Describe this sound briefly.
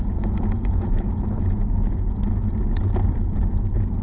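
Wind rushing over the microphone of a bike-mounted camera on a fast downhill ride, with tyre and road rumble underneath.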